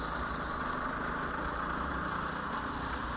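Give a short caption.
Racing go-kart running steadily at speed.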